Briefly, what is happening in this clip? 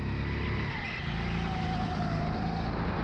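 Sodi RX8 rental go-kart's single-cylinder four-stroke engine revving hard on the straights and dropping off when the throttle is lifted for corners, five or so times. Tyres squeal through the turns.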